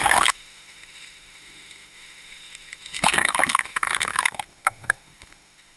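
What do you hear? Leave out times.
Muffled underwater noise picked up by a submerged camera: water rushing and crackling around the housing.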